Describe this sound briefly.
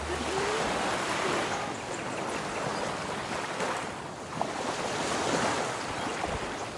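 Ocean surf breaking on a beach.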